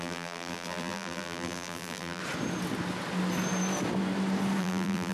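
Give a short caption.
Vehicle engine running at a steady low speed over road and wind noise in town traffic.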